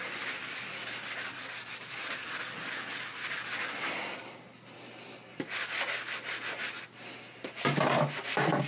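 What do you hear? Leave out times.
Sandpaper rubbed back and forth by hand over the composite shaft of a Bauer Total One NXG hockey stick, taking the printed lettering off before painting.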